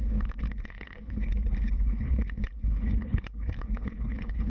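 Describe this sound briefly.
Steady low rumble of wind and riding noise on a GoPro camera mounted on a mountain bike, with frequent small knocks and rattles as the bike rolls over a dirt singletrack trail.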